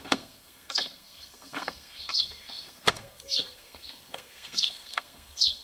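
Plastic knocks and clicks as a plastic mirror guard is pushed and worked onto a van's door mirror housing, with the sharpest click a little past two and a half seconds in.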